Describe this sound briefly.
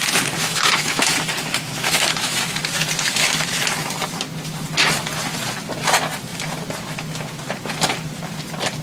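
Old paper clippings, photos and magazine pages rustling and sliding as they are leafed through by hand: a string of short, soft swishes.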